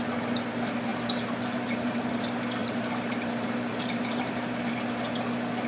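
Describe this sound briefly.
Aquarium filter running: a steady low hum under continuous trickling and dripping water, with scattered small ticks.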